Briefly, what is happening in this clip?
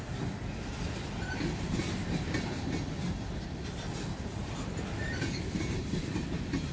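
Train cars rolling past with a steady rumble and clickety-clack of wheels over rail joints, with faint short wheel squeals now and then.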